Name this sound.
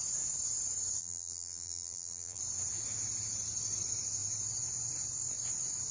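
insects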